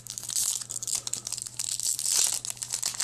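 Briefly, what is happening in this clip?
A foil hockey card pack, 2018-19 Upper Deck Series 2, being torn open and crinkled in the hands.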